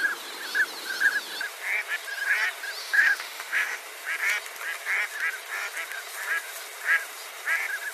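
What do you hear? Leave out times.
A flock of waterfowl calling.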